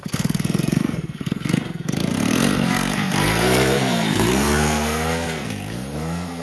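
Small youth ATV engine pulling away under throttle. It chugs in quick pulses at first, then revs up and down several times as the rider works the throttle, and eases off toward the end as the quad moves away.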